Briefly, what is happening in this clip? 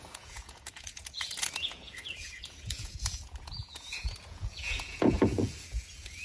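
Plastic jars, lids and a foil packet being handled while Tannerite is mixed: scattered clicks, knocks and rustles.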